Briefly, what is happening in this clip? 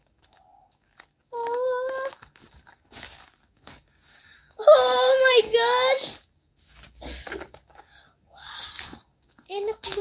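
Plastic wrap on a macaron box crinkling and tearing in a few short bursts as it is pulled off, between a child's short exclamations.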